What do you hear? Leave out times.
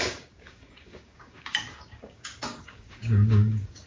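Metal spoons clicking against bowls and a metal tray during a meal.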